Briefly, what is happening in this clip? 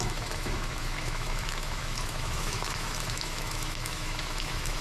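Chhana (paneer) koftas deep-frying in hot mustard oil mixed with ghee in a steel kadai: a steady sizzle with frequent sharp pops and crackles. The sizzle grows a little louder as more balls are slipped into the oil.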